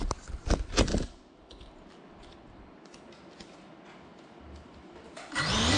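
Several quick knocks and clatter as a GEPRC CineLog 35 FPV drone is handled and set down. Near the end its brushless motors spin up briefly in a short rising whirr, then cut back.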